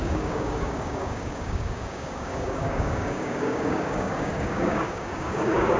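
Jet noise from a formation of Kawasaki T-4 trainers flying overhead at a distance, their twin turbofans heard as a broad rumble that grows louder about four and a half seconds in.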